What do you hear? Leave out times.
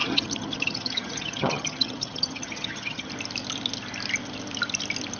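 Water trickling from a brass tube fitting down a vivarium's rock background, with a steady patter of small drips and splashes.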